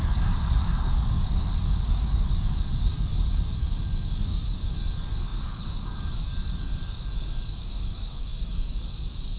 Jianguo 9th Vil., Dayuan Dist. - take off
Cicadas and Birds sound, Near the airport runway, take off